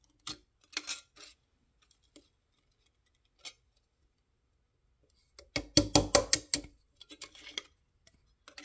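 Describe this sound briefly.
Small hammer tapping a steel punch against the edge of a metal dial plate set on a steel block.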